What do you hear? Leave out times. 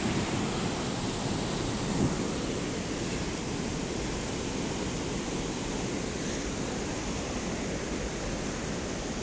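Whitewater mountain stream cascading over rocks: a steady, unbroken rush of water.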